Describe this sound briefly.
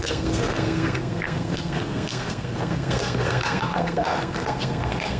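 Snap-on plastic lids being pressed onto filled plastic food containers, with many irregular clicks and knocks of plastic on plastic and on the counter.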